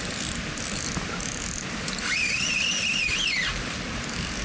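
Spinning reel being cranked to bring in a hooked fish, its gears giving a whine that rises, holds for about a second and a half, then falls away, over low rod-handling rumble.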